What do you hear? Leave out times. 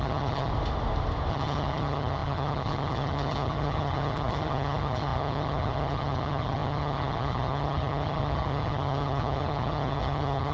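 Cabin noise inside a KMB Alexander Dennis Enviro500 MMC double-decker bus cruising at a steady speed through a road tunnel: the Cummins L9 diesel engine and the tyres give a loud, constant low rumble that holds level, with no gear changes or braking.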